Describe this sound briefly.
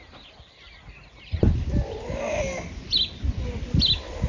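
Farmyard animal sounds. After a quiet start there is a brief lower animal call.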